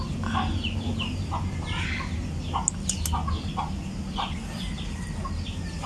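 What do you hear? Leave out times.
Chickens clucking and peeping: many short calls over a steady low hum.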